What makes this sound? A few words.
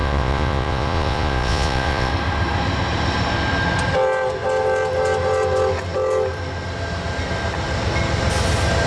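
freight train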